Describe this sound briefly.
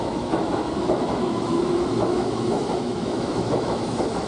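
Keihan 3000-series electric train pulling out of the platform, its traction motors whining and slowly rising in pitch as it gathers speed.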